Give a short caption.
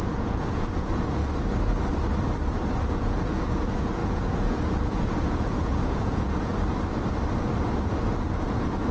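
Steady road and engine noise heard inside a car's cabin while driving at speed: an even low rumble with no change in level.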